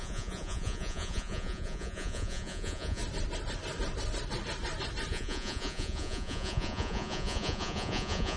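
Running noise of a narrow-gauge passenger train in motion, heard from a coach window: a steady rumble and rush from the wheels and rails, with a fast regular pulsing setting in about six and a half seconds in.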